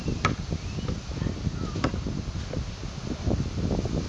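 Wind rumbling on the microphone, with a basketball hitting the pavement twice, about half a second in and about two seconds in.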